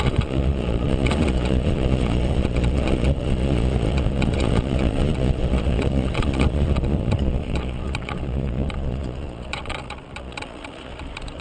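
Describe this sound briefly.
Mountain bike rolling down a dirt singletrack: steady wind rush on the action-camera microphone, with tyre rumble and frequent rattling clicks from the bike over bumps.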